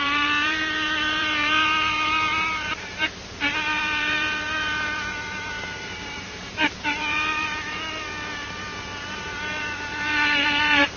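A man imitating a buzzing bee with his voice: a steady, nasal buzz that slides up in pitch at the start, holds with a couple of short breaks, and swells louder near the end.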